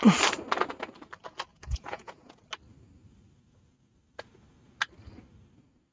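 Hands handling and sprinkling shredded cheese over a casserole in a baking dish: a burst of crinkling and rustling at the start, then a run of light ticks and taps that dies away, with two more taps later on.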